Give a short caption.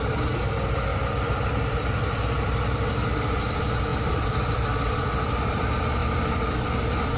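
Heavy diesel engines running.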